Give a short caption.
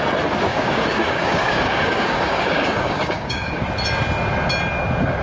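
Level-crossing warning bell of AŽD 71 crossing signals ringing in steady, evenly spaced strokes.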